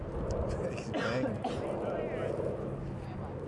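A person coughing, two quick coughs a little over half a second in, over faint chatter from spectators.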